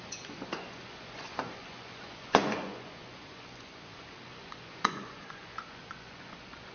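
Knocks and clicks of hard plastic wiring parts and a screwdriver being handled. There are a few light taps, one loud knock with a short ring a little under two and a half seconds in, and another sharp knock about four and a half seconds in.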